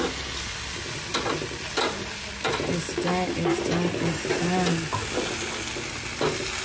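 Basted lamb chops and boerewors sizzling steadily on a braai grid over hot coals, with several sharp clicks spread through.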